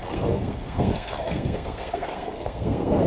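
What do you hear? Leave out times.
Sea water sloshing and splashing around the legs of a person wading through the shallows, coming in uneven surges with the steps.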